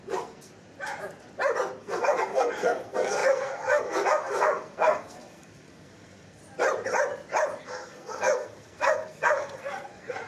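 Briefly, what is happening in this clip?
Dog barking repeatedly in quick runs.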